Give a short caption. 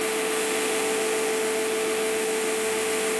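A compressed-air paint spray gun hissing as it lays clearcoat, over a loud, steady mechanical hum from running machinery.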